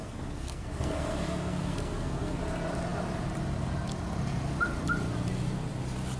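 A motor vehicle engine running close by, its low hum swelling about half a second in and holding steady, with two short high chirps a little past the middle. A few faint clicks of a spoon on a plate.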